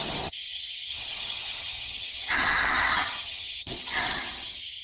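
A girl's breathy sigh, a short out-breath about halfway through, followed by a fainter breath about a second later.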